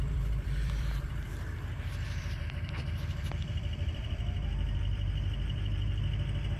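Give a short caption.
Pickup truck's engine running as the truck drives slowly under the load of a car in tow, heard from inside the cab as a steady low rumble.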